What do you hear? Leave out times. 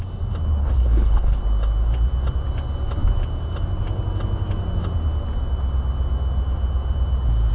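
Low, steady rumble of a slow-moving car's engine and running gear, picked up inside the cabin by a Thinkware X550 dashcam's microphone.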